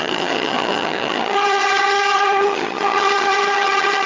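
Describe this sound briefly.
R160 New York City subway train moving along the platform, its wheels rumbling and rattling on the rails.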